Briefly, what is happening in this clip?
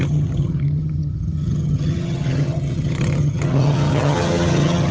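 Dirt bike engine running loud and close, revving up and easing off again and again, its pitch climbing through the gears and dropping back.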